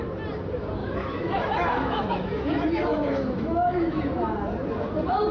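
Chatter of several voices talking and calling out over one another, as players and coaches do during a youth football match, with louder calls about one and a half seconds in and near the end.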